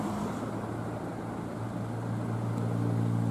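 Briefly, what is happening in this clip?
A bus's diesel engine runs with a steady low hum over general outdoor noise.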